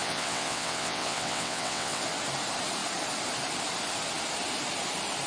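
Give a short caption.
Uduwaka (Dunumala) waterfall, about 45 metres high: a steady rush of water falling onto rock.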